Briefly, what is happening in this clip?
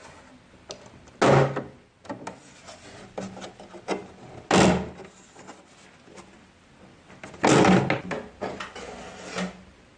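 Plastic grabber clips of an air conditioner's front panel snapping loose one after another as the panel is pulled off by hand.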